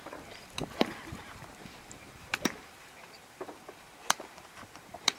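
Golf clubs striking balls at a driving range: several sharp, separate clicks, one of them the boy's driver hitting a teed ball about four seconds in.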